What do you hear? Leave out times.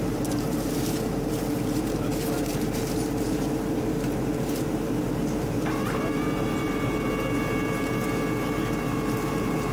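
Steady engine and airflow noise heard inside a jet airliner's cabin in flight.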